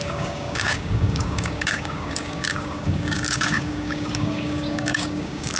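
A rohu fish being scaled against the curved blade of a boti: sharp, irregular scraping strokes, about one a second, as the scales are rasped off.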